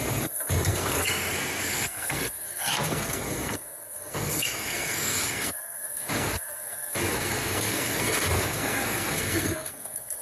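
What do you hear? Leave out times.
Automatic cartoning and collating line running: a steady mechanical noise of conveyors and pneumatic grippers, with hisses of air. The sound cuts out suddenly and briefly several times.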